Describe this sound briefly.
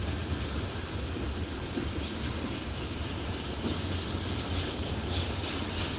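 Freight train cars rolling past: a steady rumble of steel wheels running on the rails.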